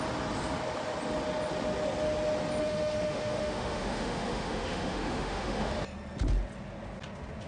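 Steady road-traffic noise from an elevated road, an even wash with a faint steady tone in it, which stops about five and a half seconds in. Then a single dull thud.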